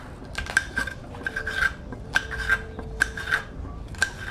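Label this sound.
metal utensil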